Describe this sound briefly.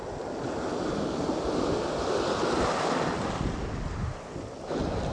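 Ocean surf breaking and washing up the beach, with wind rumbling on the microphone.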